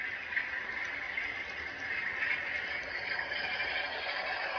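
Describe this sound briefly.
Model railway train running.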